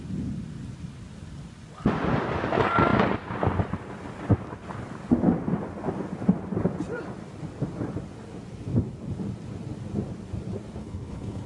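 Thunder: a low rumble, then a sudden loud crack about one and a half seconds in that rolls on as a series of crackles and rumbles.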